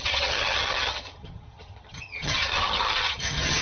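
Metal clinking and rattling from a floor jack and its long steel handle being worked beside the car, in two clattering stretches of about a second each with a dull low thud between them.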